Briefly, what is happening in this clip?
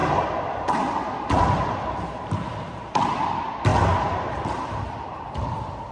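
A four-wall handball rally.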